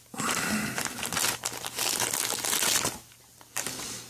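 A thin clear plastic bag crinkling as it is handled and opened, which breaks off shortly before the end, followed by a single sharp click.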